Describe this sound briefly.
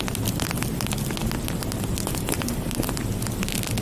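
Wood fire burning in a fireplace, crackling continuously with frequent sharp, irregular pops over a low steady hum.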